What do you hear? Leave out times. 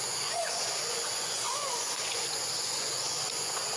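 Steady high-pitched insect chorus, with a few short clicks and several faint brief calls scattered through.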